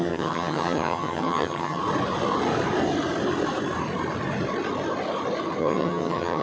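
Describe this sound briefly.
KTM RC motorcycle's single-cylinder engine running steadily while cruising on the road, heard from the rider's seat.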